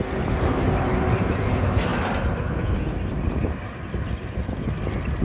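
Traffic noise on a highway: a steady low rumble of wind and road noise with a large truck's engine droning close by, and a brief hissing whoosh about two seconds in.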